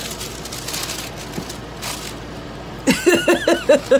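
A woman laughing in a quick run of loud laughs during the last second, after about three seconds of faint rustling as paper is handled.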